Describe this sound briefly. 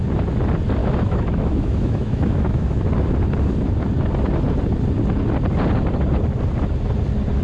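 Small boat running under outboard power: a steady engine hum under heavy wind noise on the microphone and the rush and slap of water against the hull.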